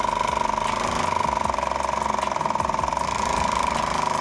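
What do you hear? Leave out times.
Homemade scroll saw driven by a 775 DC motor running and cutting through thick MDF board: a steady whine with the rapid chatter of the reciprocating blade. The builder finds the motor low on RPM and torque.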